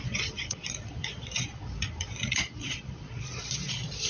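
Large tailor's scissors cutting through two layers of cotton kameez fabric: an irregular run of crisp blade snips, the loudest about two and a half seconds in. Then a soft rustle as the cut cloth is shifted.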